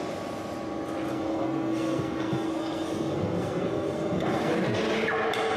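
Workshop background: a steady machine hum with a few knocks, growing louder and noisier near the end.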